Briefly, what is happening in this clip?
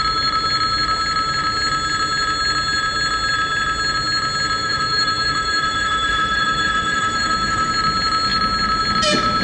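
Level-crossing warning bell ringing continuously, a steady electric ringing while the barrier is down and a train is due.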